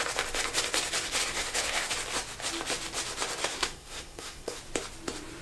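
Boar-bristle shaving brush (Semogue 610) swirling shaving-soap lather: rapid, scratchy rubbing of the bristles.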